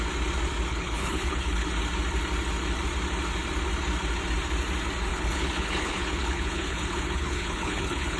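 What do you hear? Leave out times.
Steady low rumble with a hiss, like machinery or an engine running in the background, with no change throughout.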